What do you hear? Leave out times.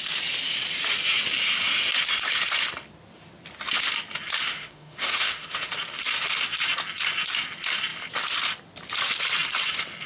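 Battery-powered Plarail toy train (a Diesel 10 engine pulling Toby) running on plastic track.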